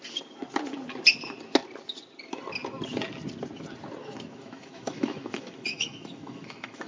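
Tennis rally on a hard court: a series of sharp racket strikes and ball bounces, over a low murmur of voices.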